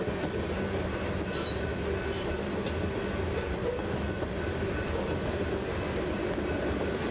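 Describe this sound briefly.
Freight train of grain hopper cars rolling past at close range: a continuous loud rumble of the cars, with wheels clacking over rail joints and some wheel squeal.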